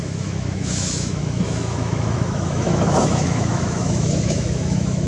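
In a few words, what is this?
vehicle engine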